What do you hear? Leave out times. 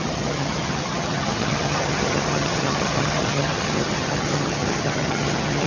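Waterfall: a river rushing over rock ledges and down a steep rocky drop, a steady, loud rush of water with no let-up.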